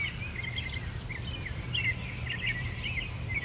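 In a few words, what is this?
birds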